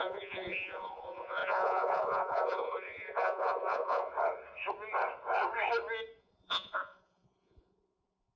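A man's voice through the small speaker of an ICOM ID-52 D-STAR handheld receiving a digital-voice transmission, thin and narrow-sounding, for about six and a half seconds, followed by a short click.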